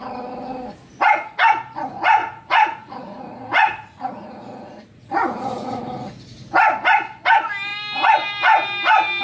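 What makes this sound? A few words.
dog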